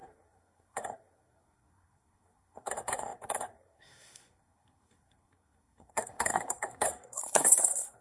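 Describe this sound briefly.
A small cat toy clinking and rattling in about a dozen short, irregular bursts as a kitten swats and bites at it.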